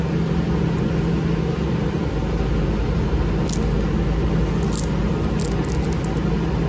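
Steady low hum with a faint hiss, like a running appliance or fan. From about three and a half seconds in come a few light clicks of Cadbury Gems, small hard candy-coated chocolates, tapping against each other in a hand.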